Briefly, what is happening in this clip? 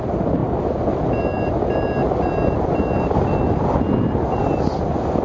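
Wind rushing over the microphone of a hang glider in flight.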